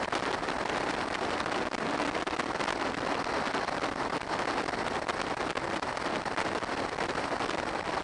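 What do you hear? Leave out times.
BMW motorcycle riding at speed: a steady rush of wind on the bike-mounted microphone over the engine's running noise.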